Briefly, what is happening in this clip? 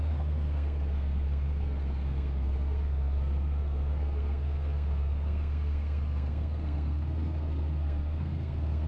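Hino tandem-axle dump truck's diesel engine running with a steady low drone as the truck creeps along at low speed, heard close up beside the rear wheels.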